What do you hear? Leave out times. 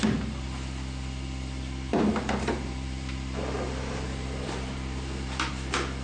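Plastic cheese moulds knocking and clattering as a Gouda curd is lifted out of its mould and set back in with a net for pressing, over a steady low hum.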